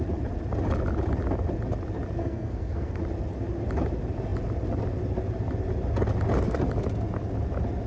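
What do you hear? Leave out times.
Diesel engine of a concrete mixer truck running steadily with a loud, even low rumble, with a few brief clicks or rattles over it.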